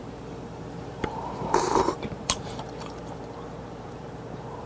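Close-up eating sounds: a short slurp of hot soup broth from a spoon about two seconds in, with a few small sharp clicks.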